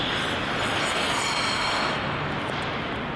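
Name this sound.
arena ambience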